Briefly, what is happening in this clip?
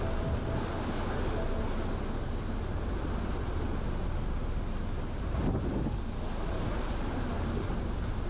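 Steady low rumble of the sightseeing ship Wonder Naruto under way, mixed with the rush of its wake churning behind the stern and wind buffeting the microphone.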